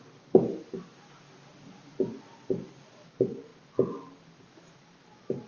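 Marker writing on a whiteboard: about eight short, separate strokes.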